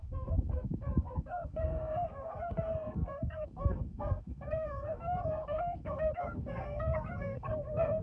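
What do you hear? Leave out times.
A pack of beagles baying in full cry, several voices overlapping without a break as the hounds run a scent trail. Wind rumbles on the microphone underneath.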